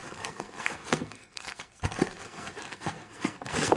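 Packing paper crinkling and rustling as paper-wrapped bundles of silver bars are handled and set down on a wooden table, with several sharp knocks spread through.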